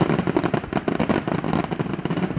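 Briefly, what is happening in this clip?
Daytime aerial fireworks: a dense, continuous run of rapid bangs and crackling reports from shells bursting overhead, with no real pause.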